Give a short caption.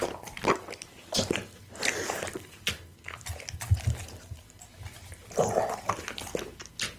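Pit bull chewing raw food right at the microphone: dense, irregular crunching and cracking as it bites through a whole raw quail, bones and all, mixed with wet smacking and slurping of raw meat.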